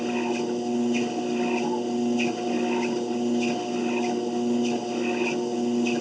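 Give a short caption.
Home treadmill running: a steady motor hum.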